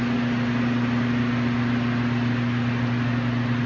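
Steady hum and even hiss of a walk-in flower cooler's refrigeration fans running.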